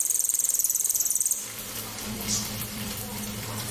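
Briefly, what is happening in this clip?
Caged cililin songbird giving its 'tembakan' call.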